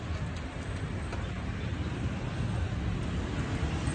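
Street ambience: a steady low rumble of passing traffic, with a few faint clicks.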